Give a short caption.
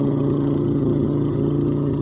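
ATV engine running.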